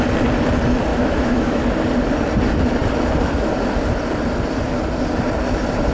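Bicycle riding over rough, wet ground: a steady rumble of tyres and frame, with one small knock about two seconds in.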